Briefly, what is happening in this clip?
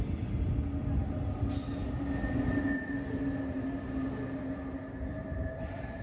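DB Regio double-deck regional train running along the platform: wheels rumbling on the rails.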